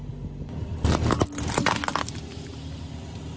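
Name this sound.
lighters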